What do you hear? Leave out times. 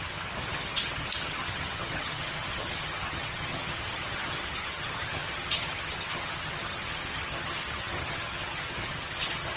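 Rain falling steadily.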